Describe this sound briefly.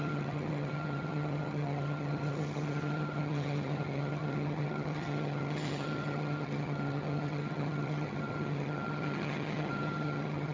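Steady machinery drone inside a container ship's steel cargo hold: a constant low hum under even noise.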